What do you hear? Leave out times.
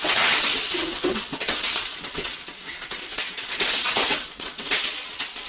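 Food sizzling in a frying pan, with utensils clicking and knocking against the pan and dishes.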